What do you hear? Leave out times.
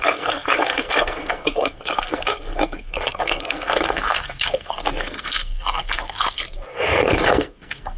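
Close-miked ASMR eating of fried Korean fish cake: steady chewing with many short crunches, and louder bites now and then.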